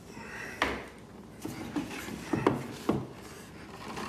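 An upturned wooden stool being handled and turned on a hard floor: a handful of light wooden knocks and scrapes, spaced about a second apart.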